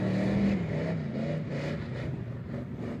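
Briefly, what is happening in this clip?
Ford pickup truck's engine pulling hard through a deep mud pit.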